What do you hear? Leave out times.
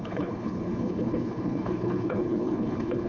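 Vinegar fizzing on the alkaline leakage of an old nickel-cadmium battery pack: scattered small pops and crackles of bursting bubbles as the acid neutralises the crust.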